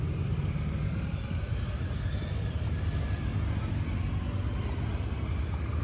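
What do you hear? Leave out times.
Many motorcycle engines running as a column of motorcycles pulls away one after another.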